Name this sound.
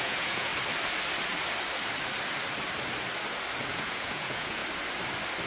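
falling water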